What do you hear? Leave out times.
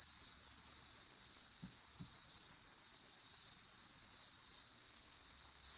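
Jungle insect chorus: a loud, steady, high-pitched hiss of countless insects calling together, unchanging throughout.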